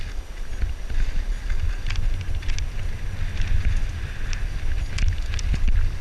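Mountain bike riding fast down a dirt forest trail, heard from a helmet camera: tyres rumbling over dirt and roots and wind buffeting the microphone, with sharp clacks and rattles from the bike over bumps, loudest a little after five seconds in.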